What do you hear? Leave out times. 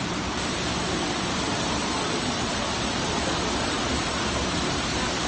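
Industrial wide-belt roller-brush sanding machine running, its brush heads spinning and dust extraction drawing air, giving a steady even noise with a low hum.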